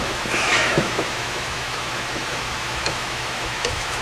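Hand work on small metal parking brake hardware: a sharp click just after the start, a brief light scraping just under half a second in, then a few faint small ticks over a steady low hiss.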